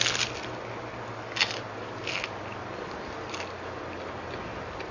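A bite into a crisp puffed rice cake: one loud crunch, then three short, fainter crunches over the next few seconds as it is chewed.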